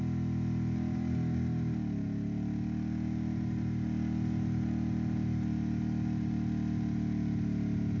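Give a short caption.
1999 Dodge Ram's 318 V8 running steadily with no coolant in it, being run to destruction.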